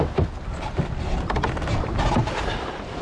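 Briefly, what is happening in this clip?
Strong wind of about 14–15 m/s rushing over the microphone aboard a sailing yacht, with waves splashing against the hull in several sharp slaps.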